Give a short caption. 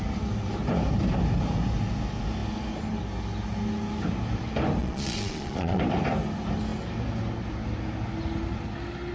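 Diesel engine of a Freightliner garbage truck with a Pak-Mor commercial side loader running steadily while the hydraulic arm works the dumpster, broken by several loud metal bangs and clanks as the container is dumped and set back down.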